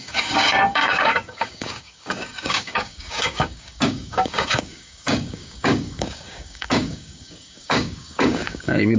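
Flat ceramic roof tiles being set down and shifted on wooden roof battens: a string of separate sharp clinks and knocks, with a denser, louder clatter about half a second in.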